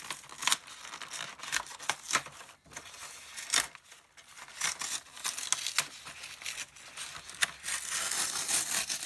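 Cardboard parts packaging being opened and handled: irregular scraping and rubbing with many sharp clicks and taps, and a denser stretch of rustling about seven and a half seconds in.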